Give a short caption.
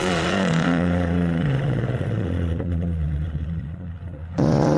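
Ford Mustang GT's 5.0 V8 through long-tube headers, high-flow cats, an H-pipe and a Corsa Track axle-back, very loud and aggressive. It is revved in place, rising and falling several times.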